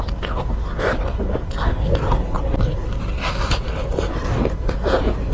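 Close-miked foam ice, a soft frozen ice cake, being pulled apart by hand and then bitten and chewed, giving an irregular run of crunches several times a second.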